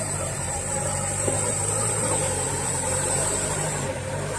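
Diesel engine of a loaded Mitsubishi Canter truck running steadily at low revs, labouring up a steep climb. The truck is losing power on the grade. A steady high-pitched whine sits above it.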